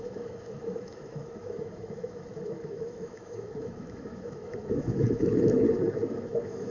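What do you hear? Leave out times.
Underwater sound picked up through a camera housing: a steady low hum.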